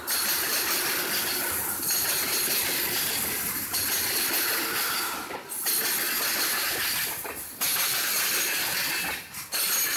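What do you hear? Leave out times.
Norfolk Southern freight cars rolling past close by.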